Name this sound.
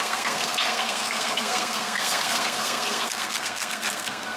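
frying, knife cutting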